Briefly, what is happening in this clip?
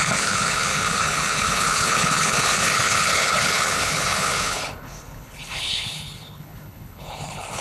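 Boa constrictor hissing.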